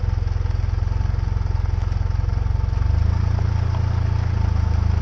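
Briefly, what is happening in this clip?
Truck engine and exhaust idling with a steady low rumble, heard from underneath the vehicle.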